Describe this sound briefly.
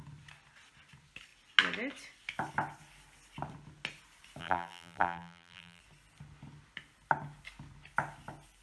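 Plastic fondant smoother and hands rubbing over fondant on a cake and knocking against its glass plate: a run of short, irregular taps and scrapes.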